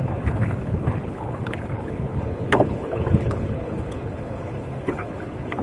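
Water slapping against the hull of a small outrigger boat, with wind on the microphone and a few light knocks and clicks on the boat.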